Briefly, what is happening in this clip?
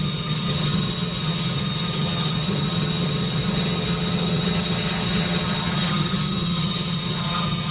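Quadcopter's brushless electric motors and propellers running steadily in flight: an even whirring drone with steady high-pitched whine tones over it.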